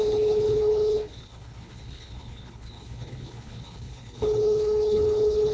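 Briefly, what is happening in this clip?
Telephone ringback tone of an outgoing call.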